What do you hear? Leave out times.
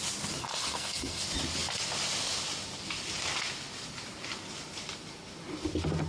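A bow shot from a Hoyt Carbon Matrix compound bow.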